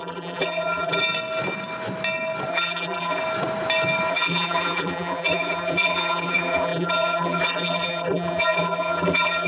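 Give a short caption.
Steam locomotive No. 70 moving slowly.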